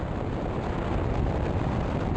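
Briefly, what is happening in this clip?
Steady rushing noise of a passenger train running at speed, heard from on board by the side window.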